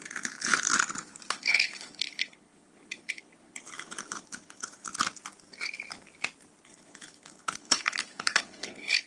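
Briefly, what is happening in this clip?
Bars of dry soap cut and shaved with a snap-off utility knife blade, crisp crunching and crackling strokes in irregular bursts with short pauses between.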